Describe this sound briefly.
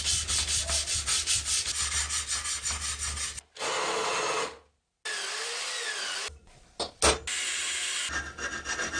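Belt grinder and belt sander grinding and sanding a steel machete blade, in a series of short stretches that start and stop abruptly.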